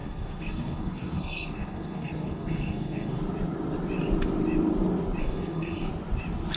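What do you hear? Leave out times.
Insects trilling steadily in a continuous high, finely pulsed buzz.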